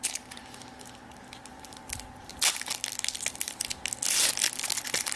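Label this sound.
card pack wrapper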